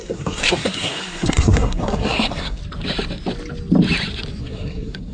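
Knocks and thumps on a small fishing boat while an angler fights a hooked fish, with a loud low thump about one and a half seconds in and a sharp knock about three and a half seconds in.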